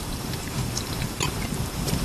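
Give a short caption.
A metal teaspoon clinking against a ceramic bowl while scooping stuffing.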